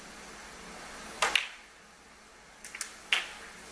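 Sharp clicks of snooker balls: a cue tip striking the cue ball and the balls colliding as a red is potted. A pair of clicks comes about one and a half seconds in and a few more around three seconds in.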